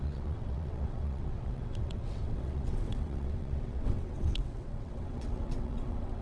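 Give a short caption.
Interior of an Alexander Dennis Enviro500 MMC double-decker bus cruising: a steady low engine and road rumble.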